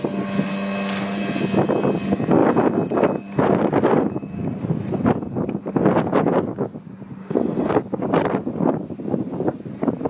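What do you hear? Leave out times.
Gusty wind buffeting the microphone, over the distant, steady hum of an outboard motor pushing a small inflatable boat at speed.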